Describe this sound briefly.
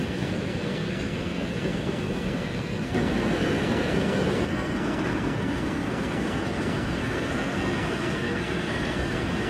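Long mixed freight train of tank cars, covered hoppers and gondolas rolling steadily past, its steel wheels running on the rails.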